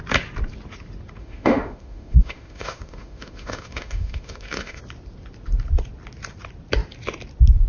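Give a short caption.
Soft modelling clay being peeled out of a plastic tray and squeezed by hand, making irregular sticky crackles and pops.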